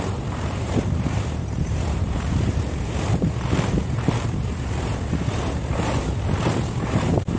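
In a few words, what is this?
wind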